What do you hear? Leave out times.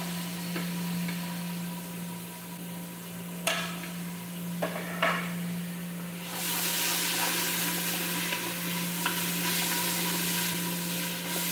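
Food sizzling in a hot aluminium pot on a gas stove as it is scraped in from a plate and stirred with a wooden spatula, with a few sharp taps of the spatula on the pot.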